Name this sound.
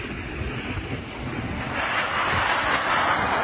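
wind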